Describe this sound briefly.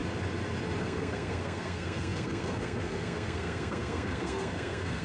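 Loaded coal train of steel bogie hopper wagons rolling steadily past close by, the wheels rumbling and clattering on the rails.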